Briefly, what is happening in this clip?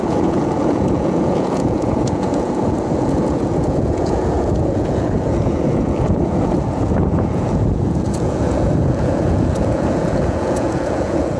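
Skateboard wheels rolling over rough, cracked asphalt, a steady rumble, with wind buffeting the microphone.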